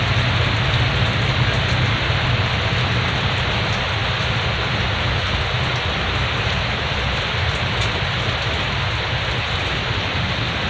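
Steady hiss of rain, constant throughout, with faint scattered fine ticks.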